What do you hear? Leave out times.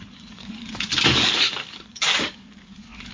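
Shovel scraping into and throwing loose aggregate, crushed stone hardcore or sand, in a steady working rhythm.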